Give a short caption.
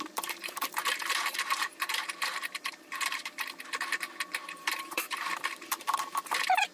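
Irregular light metallic clicks and taps from a four-jaw lathe chuck being worked by hand: the jaws adjusted and the chuck turned while a part is centered against a dial test indicator. A faint steady hum runs underneath.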